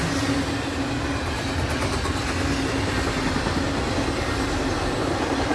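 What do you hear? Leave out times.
Container well cars of an intermodal freight train rolling past: a steady rumble and clatter of steel wheels on the rails.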